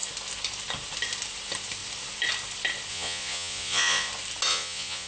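Tuna and onion frying in olive oil in a pan, a steady sizzle, as cooked white beans are scraped off a china plate into it with a spoon. A few sharp clinks of spoon and plate, the loudest about three and a half seconds in.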